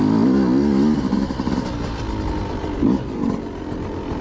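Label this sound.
motorcycle engine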